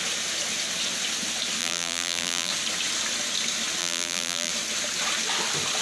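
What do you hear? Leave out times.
Water running steadily into a shallow concrete hatchery tank, an even, unbroken rush.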